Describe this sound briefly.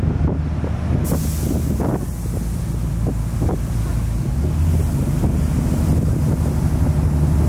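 Open-top double-decker sightseeing bus running along the road, its engine a steady low hum, with wind rushing over the open upper deck and onto the microphone.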